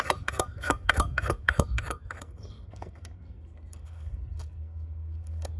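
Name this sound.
mortar and pestle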